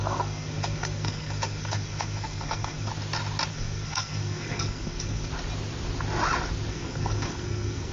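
A dozen or so sharp clicks and clacks of a Nemesis Arms Vanquish .308 takedown rifle's parts being handled during assembly, the loudest a little past three and a half seconds in. A softer rustle of the backpack follows, over a steady low hum.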